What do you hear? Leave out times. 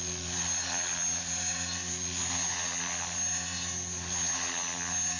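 Radio-controlled helicopter in flight: a steady rotor hum with a constant high-pitched whine over it, the rotor speed held even throughout.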